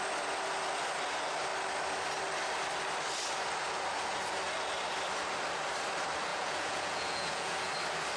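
Coal hopper cars of a freight train rolling past close by: a steady, loud noise of steel wheels running on the rails.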